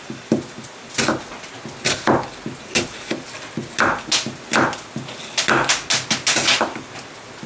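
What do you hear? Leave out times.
A kitchen knife cutting apples on a wooden cutting board: a run of irregular knocks and clicks as the blade meets the board.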